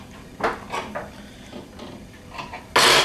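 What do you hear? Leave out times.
Knife trimming the edge of a half-moon pastry pie on a floured cutting board: soft scattered clicks and short scrapes of the blade against the board.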